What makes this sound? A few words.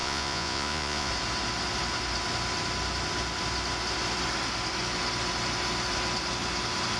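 diesel engine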